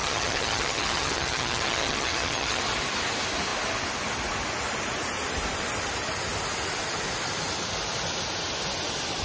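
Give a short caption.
Steady, even rush of a waterfall and mountain stream.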